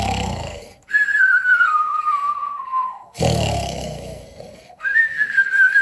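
A man imitating a cat's snoring: a low, rough snore followed by a long whistle sliding down in pitch, done twice.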